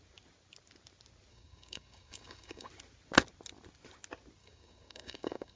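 Fingers picking at and prying open a cardboard advent calendar door: scattered scratches and crackles of cardboard, a sharp tap about three seconds in, and a quick run of crackling near the end.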